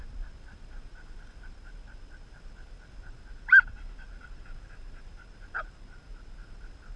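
A dog gives one sharp, short bark about three and a half seconds in and a fainter one about two seconds later, over a faint rhythmic chirping in the background.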